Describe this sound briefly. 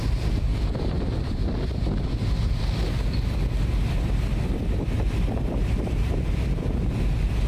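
Wind buffeting the microphone aboard a fast-moving ferry: a steady, loud low rumble over the rush of water and the ship's running noise.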